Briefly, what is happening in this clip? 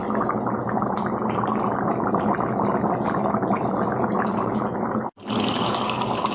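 Chicken curry bubbling and sizzling in a pan, cooking down in a little added water.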